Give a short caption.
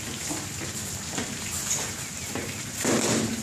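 Foam swords striking during sparring.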